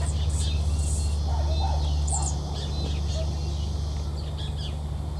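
Birds chirping and calling in the trees: scattered short high chirps, a brighter double chirp about halfway, over a low steady hum.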